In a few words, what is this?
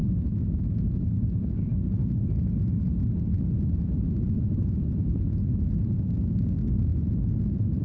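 jet engine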